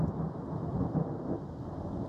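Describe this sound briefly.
Thunder after a lightning strike over steady rain.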